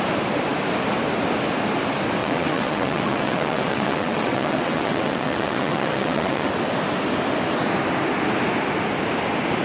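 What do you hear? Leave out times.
A river in full flood: fast, turbulent brown floodwater rushing past in a steady, loud wash of noise.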